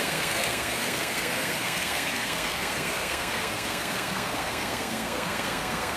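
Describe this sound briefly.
Steady rush and splash of flowing water in hot spring pools, with a small cascade pouring into a pool.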